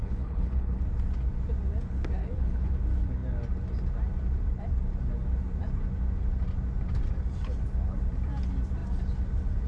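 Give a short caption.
Cabin noise inside a Bombardier CRJ1000 regional jet taxiing: a steady low rumble with the constant hum and whine of its rear-mounted turbofan engines at taxi power.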